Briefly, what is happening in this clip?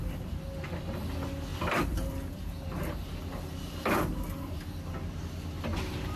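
Hyundai HX220AL excavator's diesel engine running steadily under the work.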